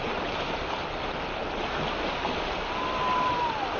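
Steady rush of whitewater river rapids. About three seconds in, a brief thin tone glides and falls away.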